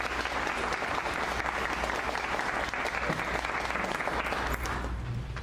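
Audience applauding, dying away about five seconds in to a few last claps.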